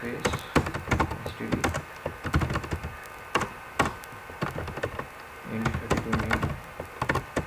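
Typing on a computer keyboard: irregular keystroke clicks, some louder than others.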